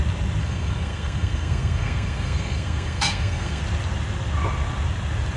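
Low, steady background hum with one sharp click about three seconds in.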